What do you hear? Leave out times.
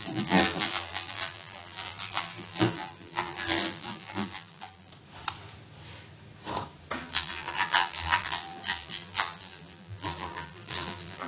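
Hands handling a plastic toy tank.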